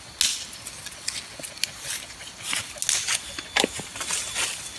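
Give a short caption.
Dry dead wood being broken by hand.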